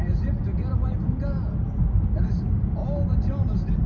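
Steady low rumble of road and engine noise from a car driving at city speed, with a man's voice faintly over it.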